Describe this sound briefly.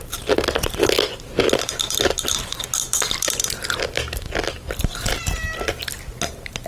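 Close-miked crunching and chewing of a clear edible wine glass bitten apart, with repeated sharp cracks between stretches of chewing.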